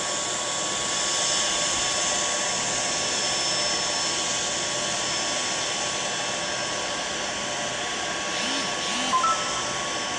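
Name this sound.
aircraft engine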